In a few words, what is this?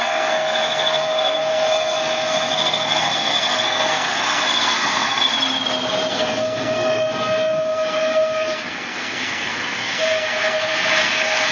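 locomotive horn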